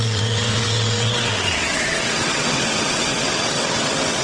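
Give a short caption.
An electric power tool motor running with a steady hum.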